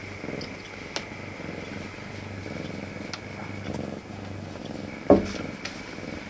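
A domestic cat purring softly while being stroked, a faint low pulsing rumble. About five seconds in there is one short, louder sound.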